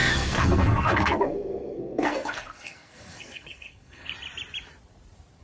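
A duckling peeping: two quick runs of short, high peeps in the second half. Before them, a loud rushing noise with knocks dies away over the first two and a half seconds.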